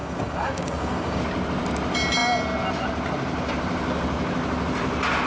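Busy restaurant-counter din: steady background chatter of a crowd with a low hum. A brief metallic ring, like a steel plate or utensil, sounds about two seconds in, and there is a short clatter near the end.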